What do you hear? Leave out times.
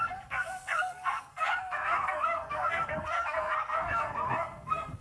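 A pack of beagles baying in full cry on a rabbit's trail, many dogs yelping rapidly over one another.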